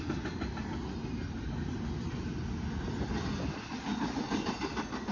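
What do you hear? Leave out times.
Double-stack intermodal well cars of a freight train rolling past: a steady rumble of steel wheels on rail with clickety-clack over the rail joints, rising and falling as the cars go by.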